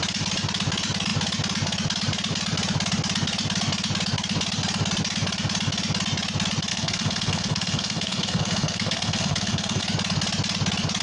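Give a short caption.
Zetor 6245 tractor's diesel engine running steadily with its manifold removed.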